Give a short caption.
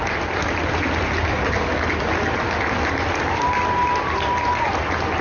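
Stadium crowd applauding, a dense patter of many hands clapping.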